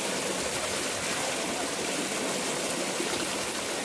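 Water running steadily with an even, continuous rush.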